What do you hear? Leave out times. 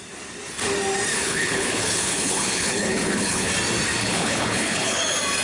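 Loud rumbling, grinding noise with thin, high squealing tones over it. It builds slowly.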